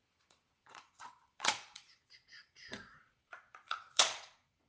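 Parts of an HK MP5 22 pistol clicking and knocking together as it is being reassembled: a string of sharp, uneven clicks, the loudest about four seconds in.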